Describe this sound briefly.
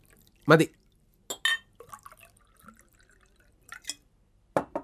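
A drink poured from a glass bottle into a drinking glass, the liquid splashing in patches, with sharp clinks of glass against glass.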